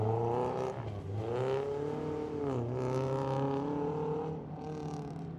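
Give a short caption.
BMW 2002 rally car's four-cylinder engine revving hard, its pitch climbing and dropping again and again with gear changes and lifts for the corners.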